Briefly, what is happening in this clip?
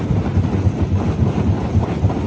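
Rock crusher running with a load of stones, crushing and grinding them: a continuous deep rumble thick with cracking and rattling.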